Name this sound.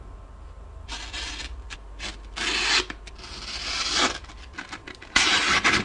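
knife cutting paper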